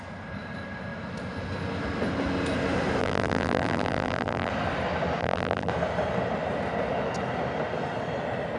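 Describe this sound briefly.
VIA Rail GE Genesis P42DC diesel locomotive hauling a passenger train past.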